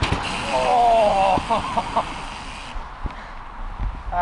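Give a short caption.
Hardtail dirt jump bike landing a drop to flat on grass.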